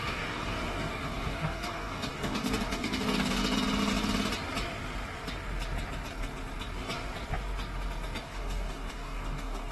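A 300 cc two-stroke enduro motorcycle engine running at low speed, with many sharp clicks and clatter over it. The engine note swells for about two seconds, from roughly 2.3 s in.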